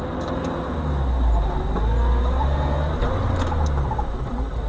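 Car engine and road rumble heard from inside the cabin as the car pulls away and turns, with a faint rising engine note and a few light clicks.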